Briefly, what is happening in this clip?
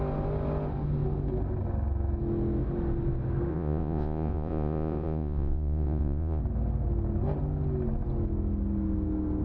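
Mercedes SLS AMG's 6.2-litre V8, heard from inside the cabin while the car is driven hard on track.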